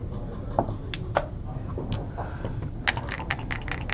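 Backgammon checkers and dice clicking on the board: scattered single clacks, then a fast rattle of about ten clicks a little over two and a half seconds in as dice are shaken in a cup, and a few more clacks near the end.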